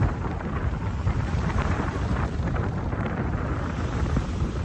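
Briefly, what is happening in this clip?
Strong wind buffeting the microphone, a steady low rumble, with waves splashing against the rocky shore beneath it.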